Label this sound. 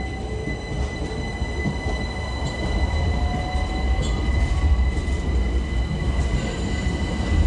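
train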